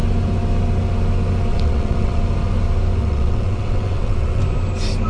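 John Deere 350G excavator's diesel engine running steadily, heard from inside the cab as the machine tracks forward. A high warning beep from the travel alarm starts near the end.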